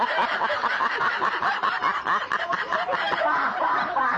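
People laughing hard, several voices overlapping in quick repeated bursts of laughter.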